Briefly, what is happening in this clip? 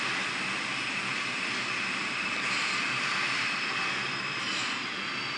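New York City Subway train of R142 cars pulling into the station and slowing to a stop, a steady high whine over the rumble of its wheels and motors.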